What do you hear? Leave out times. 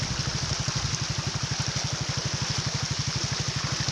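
Vehicle engine running steadily with an even, rapid low pulse while moving through floodwater, over a constant rushing noise of water and wind.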